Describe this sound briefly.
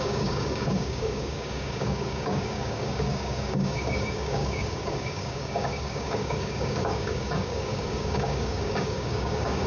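Irregular footsteps and scuffs on the wooden ties of a railroad trestle.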